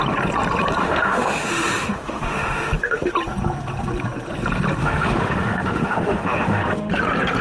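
Underwater bubbling and gurgling water noise, recorded with the microphone under the sea.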